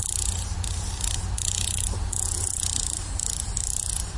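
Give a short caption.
Grasshopper wing clicks.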